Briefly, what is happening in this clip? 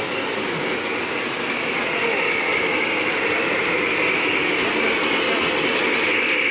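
Three-rail model train rolling along its track.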